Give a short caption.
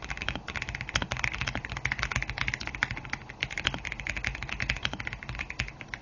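Steady fast typing on a Royal Kludge R75 mechanical keyboard fitted with lubed RK Brown tactile switches: a dense run of keystroke clacks, broken by a few brief pauses.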